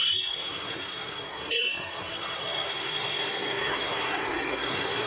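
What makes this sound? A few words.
vehicle horn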